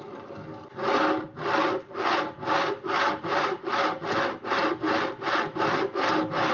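GV3 V guide carriage pushed quickly back and forth by hand along a sand-covered metal track, its V-groove bearing wheels grinding through the grit. The strokes come evenly, about three a second, starting a little over half a second in.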